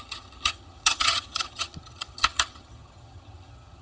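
Loose coins clicking against each other and against a plastic compartment box as they are picked through by hand: a run of quick, irregular clicks that thin out near the end.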